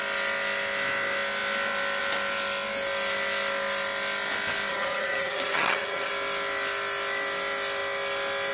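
Small battery-powered airbrush compressor (USB-C rechargeable, about 20 PSI) running with a steady whine. Air hisses from the airbrush as paint is sprayed, the hiss pulsing about three times a second.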